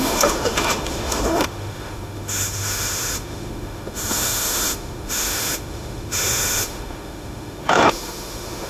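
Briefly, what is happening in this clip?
Hands refitting rubber crankcase-ventilation hoses and plastic fittings on a BMW E46 engine.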